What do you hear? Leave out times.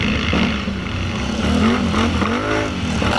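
Twin-cylinder quad engine of over 550 cc, heard from onboard, revving up and falling back over and over as the throttle is worked. Sharp knocks and rattles are scattered through it.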